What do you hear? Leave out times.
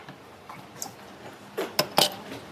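Woodworking tools at work on wood.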